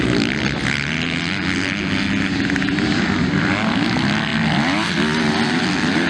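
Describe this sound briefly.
Several motocross dirt bikes racing, their engines revving up and down and overlapping as they go through turns and jumps.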